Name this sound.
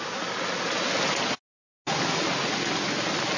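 rain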